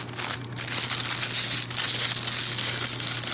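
Packing material crinkling and rustling as hands rummage in a cardboard shipping box.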